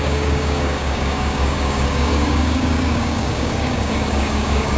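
Liebherr mobile crane truck driving along a road, its engine running steadily with a strong deep low hum.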